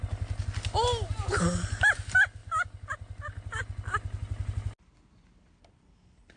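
A person cries out and then laughs in a run of short rising bursts over a steady low throbbing hum. The hum stops abruptly a little past four and a half seconds in, leaving only faint sound.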